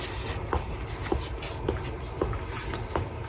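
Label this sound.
chewing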